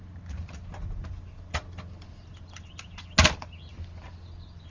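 Oxelo freestyle stunt scooter clattering on brick paving, with scattered small clicks and knocks and one loud sharp clack about three and a half seconds in, the scooter landing a one-foot trick.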